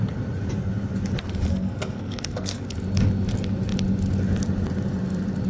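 Road vehicle under way: a steady low engine drone with a few short clicks and rattles.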